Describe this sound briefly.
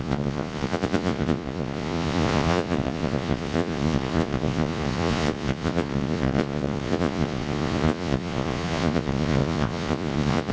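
Fireworks display: aerial shells bursting in a dense, unbroken barrage, the bangs and crackle overlapping one another, with a few brief hissing rushes among them.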